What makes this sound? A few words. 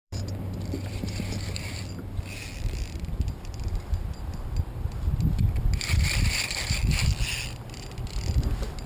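fishing reel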